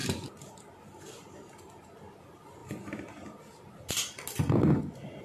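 Small handling sounds from a plastic plug and cable tie being worked by hand: a sharp click about three and a half seconds in, followed by a short, louder rasping rustle.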